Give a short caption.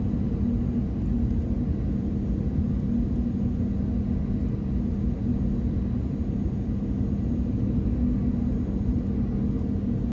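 Steady airliner cabin noise while taxiing: a low rumble from the engines and the rolling aircraft, with a constant hum.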